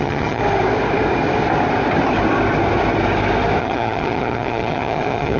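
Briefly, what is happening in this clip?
Tracked JCB excavator's diesel engine running steadily under hydraulic load while it digs, with a few sharp clanks.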